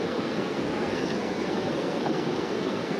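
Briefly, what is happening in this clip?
Shallow mountain stream rushing over rocks and riffles: a steady, even rush of water.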